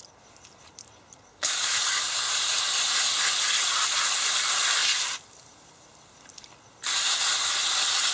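Garden hose spray nozzle spraying water onto a zucchini plant: a steady hiss that starts about one and a half seconds in, runs for some three and a half seconds, stops, and starts again near the end.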